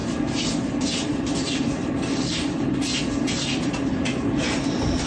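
Large handheld pencil sharpener shaving a thick black Woody pencil: a faint run of short, rasping scrapes, about two or three a second, as the pencil is turned in the blade.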